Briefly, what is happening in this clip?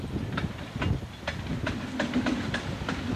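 Narrow-gauge train running, its wheels knocking irregularly over the rail joints.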